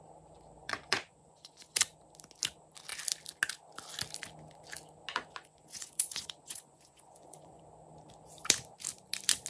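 Glittery blue slime being stretched, pressed and folded by hand, giving irregular sticky pops and crackles, with fewer of them near the end.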